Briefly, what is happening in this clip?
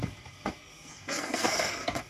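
Several short knocks and clicks as small glass nail polish bottles are handled and set down on a plastic tabletop.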